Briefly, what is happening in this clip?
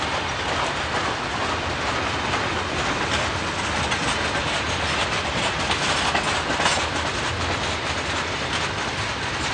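Freight train of tank cars and covered hoppers rolling past: a steady noise of steel wheels on rail.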